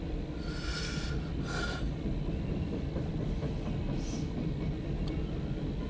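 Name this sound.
freight train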